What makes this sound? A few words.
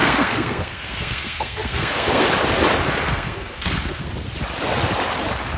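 sea waves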